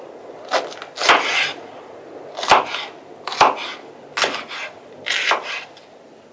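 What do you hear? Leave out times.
Kitchen knife slicing green bell peppers on a wooden cutting board.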